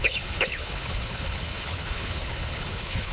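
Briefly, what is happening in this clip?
A steady hiss of static-like noise.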